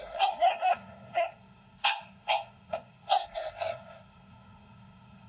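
A small chihuahua-type dog 'talking': a long whine that wavers up and down, then two sharp yips a little after one and a half seconds in, then another shorter whine.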